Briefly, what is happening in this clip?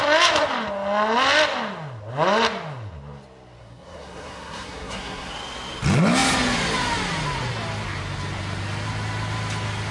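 A string of supercar engines starting. A Shelby Mustang GT500's V8 catches and idles steadily.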